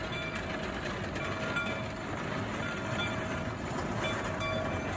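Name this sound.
steam locomotive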